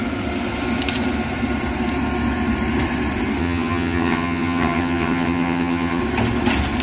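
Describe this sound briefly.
Komatsu PC195 hydraulic excavator's diesel engine running steadily as the machine works its bucket through brush. A few sharp knocks and snaps are scattered through it.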